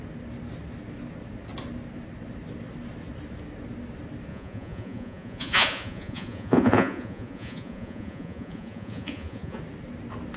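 Masking tape ripped off the roll twice near the middle, a short sharp rip then a longer one, amid light clicks and rustles of a thin clear plastic sheet being handled and taped.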